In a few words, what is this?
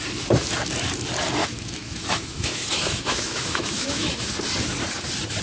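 rubbing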